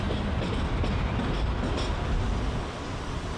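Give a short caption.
CP diesel multiple unit moving slowly through the station, its engine droning steadily while the wheels click over rail joints and pointwork.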